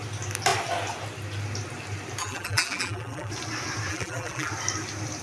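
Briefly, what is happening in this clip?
Pakora batter deep-frying in hot oil in a steel pan, a steady sizzle, with a few sharp clinks against the pan.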